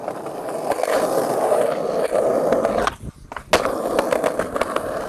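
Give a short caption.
Skateboard wheels rolling loudly over stone paving.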